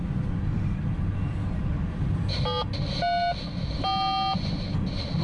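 Empty coal hopper cars rolling past on the rails with a steady low rumble. About halfway through come three or four short, pitched tones, each at a different pitch and louder than the rumble.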